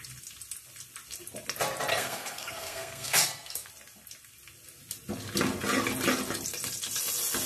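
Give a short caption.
Mustard and cumin seeds frying in hot oil in an aluminium pot, sizzling and crackling.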